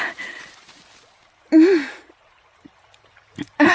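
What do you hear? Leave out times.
A woman sighing and gasping in distress.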